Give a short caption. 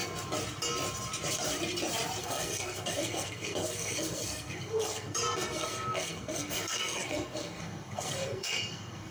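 Perforated stainless steel skimmer stirring sugar and saffron strands in water in a stainless steel pot, scraping and clinking against the pot's bottom and sides.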